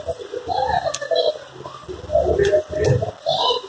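Scissors snipping excess grosgrain ribbon, with a few light clicks of handling, under faint cooing from a bird such as a dove.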